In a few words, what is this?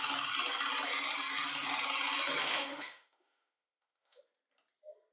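toy motor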